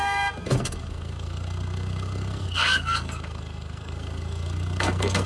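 Car engine running low and steady as a station wagon reverses a boat trailer. A car horn honks briefly at the start, and there is a short, sharper sound about three seconds in.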